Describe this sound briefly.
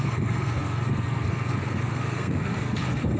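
Motorbike engine running steadily as it is ridden, with continuous rumbling road and wind noise.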